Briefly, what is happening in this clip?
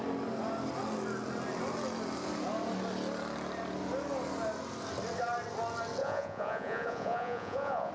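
Several Thunder Car stock cars racing together round a paved oval, their engines running hard.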